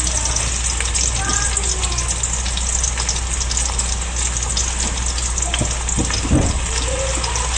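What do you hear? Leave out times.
Tofu cubes frying in oil in a nonstick wok.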